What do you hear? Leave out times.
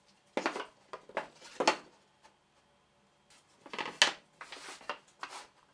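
Cut plywood panels being handled on a wooden workbench: a series of wooden knocks and scrapes as the boards are set down and slid into place.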